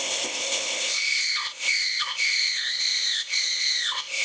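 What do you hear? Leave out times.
Bandsaw cutting along an oak board.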